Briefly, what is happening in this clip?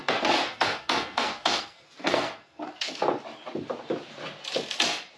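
Wooden laths being pried and torn off an old lath-and-plaster timber stud wall.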